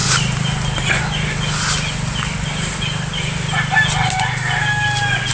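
A rooster crowing faintly over a steady low hum, with one sharp click about four seconds in.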